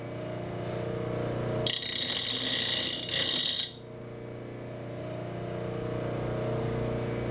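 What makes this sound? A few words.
bench grinder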